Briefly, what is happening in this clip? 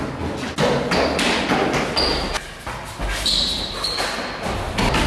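A run of irregular heavy thuds and knocks, with a few short high tones in between.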